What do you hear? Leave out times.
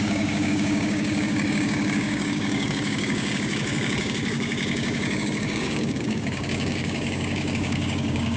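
Classic muscle car and hot rod engines idling with a steady exhaust note.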